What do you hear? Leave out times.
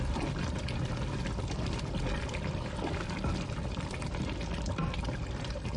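Pot of bitterleaf soup boiling, a steady bubbling, stirred with a wooden spoon.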